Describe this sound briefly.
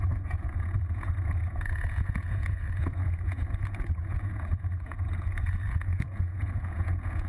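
Mountain bike ridden over a rough dirt trail, heard from a seat-post-mounted camera: a steady rumble of tyre and riding noise with wind on the microphone.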